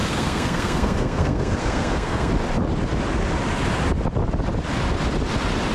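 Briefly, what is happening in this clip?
Whitewater rushing and churning around a kayak running through a rapid, with wind buffeting the microphone.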